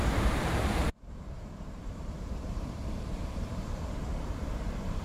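Loud, steady rushing of a flooded river that cuts off abruptly about half a second in, giving way to a quieter, steady rushing.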